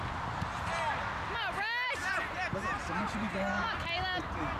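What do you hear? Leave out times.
Distant, unintelligible shouts and calls from players and spectators at an outdoor youth soccer match over a background murmur.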